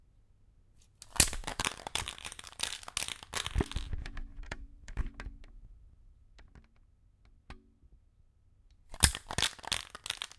SPRAY NOISE
Sound of the shake of a spray can recorded with a Tascam DR 40
SPRAY, AEROSOL, CAN